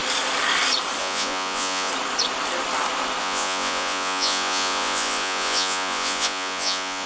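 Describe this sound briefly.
Portable CNC plasma cutting machine running.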